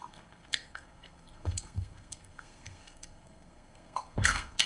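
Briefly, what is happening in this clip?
A person chewing food close to the microphone.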